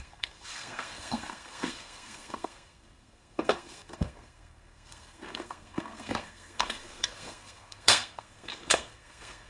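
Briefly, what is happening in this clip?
Hard objects being handled: irregular clinks and knocks, with stretches of rubbing noise between them.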